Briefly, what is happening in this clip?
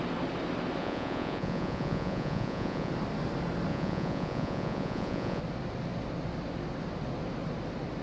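The New Camellia ferry's engines and funnel exhaust humming steadily, with wind on the microphone on the open deck.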